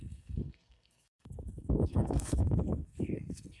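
Wind buffeting the phone's microphone in a loud, uneven low rumble, broken by a brief drop to silence about a second in.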